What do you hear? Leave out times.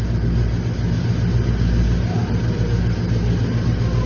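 Steady low machine hum.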